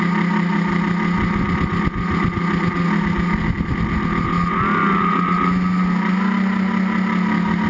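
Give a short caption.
Tricopter's electric motors and propellers whining steadily, heard from the camera on board, the pitch wavering a little as the throttle changes.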